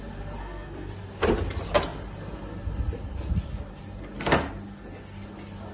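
Interior door being handled and opened: sharp clicks of the lever handle and latch about one and a half seconds in and again at two seconds, then another sharp knock about four and a half seconds in, over a steady low hum.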